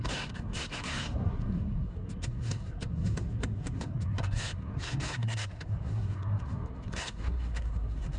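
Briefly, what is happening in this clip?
Steel spade blade scraping along the edge of a concrete sidewalk in quick, irregular strokes, cutting and scraping dirt and grass off the concrete.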